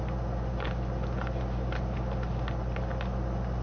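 Scattered light crackles and clicks from a foil chewing-tobacco pouch being handled, over a steady electrical hum.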